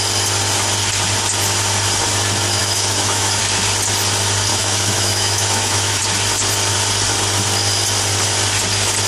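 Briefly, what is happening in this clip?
Automatic nail polish filling and capping machine running.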